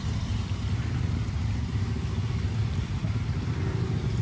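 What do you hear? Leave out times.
A group of motorcycles riding past one after another, their engines running with a low, rapid beat.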